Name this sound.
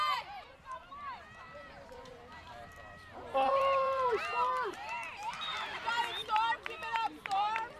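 shouting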